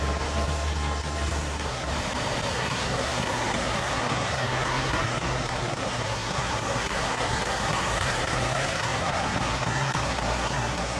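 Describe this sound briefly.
Semi-truck tractors driving past on a wet road.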